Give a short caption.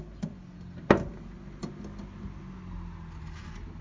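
Metal letter-slot flap in a door clicking and clacking as it is pushed and swung: two light clicks.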